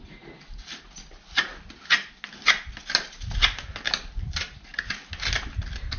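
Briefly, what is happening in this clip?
Hoof knife paring the sole of a horse's hoof: a run of short, crisp scrapes in quick repeated strokes as horn is cut away.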